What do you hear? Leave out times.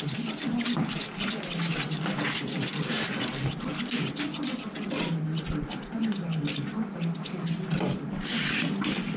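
Grooming scissors snipping through a double-coated dog's fur: a fast, irregular run of small sharp clicks.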